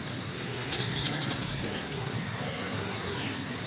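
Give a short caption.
A flock of caged budgerigars chirping and chattering, many short high chirps overlapping throughout, over a low steady background hum.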